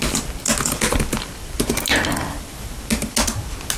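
Computer keyboard being typed on: light, irregular keystroke clicks as a line of code is entered.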